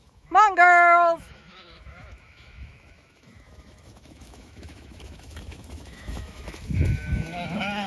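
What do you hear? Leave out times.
Zwartbles hoggets bleating.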